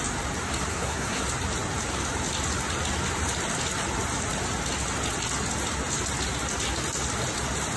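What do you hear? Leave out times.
Steady rain falling in a thunderstorm, even and unbroken.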